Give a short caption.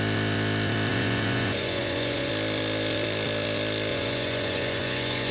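Koshin Hi-Dels SEV-25F four-stroke engine water pump running steadily while pumping rainwater from one tank to another.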